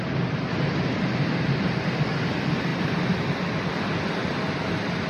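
Steady wind rumble and rush on the microphone, a loud even noise with no distinct knocks or tones.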